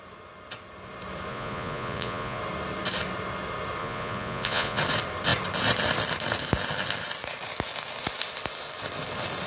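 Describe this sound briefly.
Stick welding with a 3.2 mm electrode on a small 450-watt inverter welder.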